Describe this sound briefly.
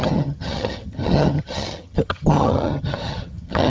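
A trail runner's heavy breathing, hard rhythmic breaths in and out, picked up close by a chest-mounted camera, with footfalls thudding on the trail underneath.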